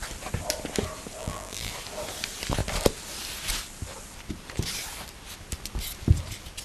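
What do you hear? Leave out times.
Welsh corgi puppy tugging on a knotted rope toy: scattered clicks and knocks of its claws and paws on a wooden floor and the rope jerking, with small puppy growls.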